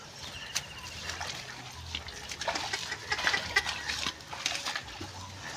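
Water buffaloes walking through wet, muddy ground: irregular squelching and knocking steps, busiest midway through. A short, rapid high trill comes about a second in.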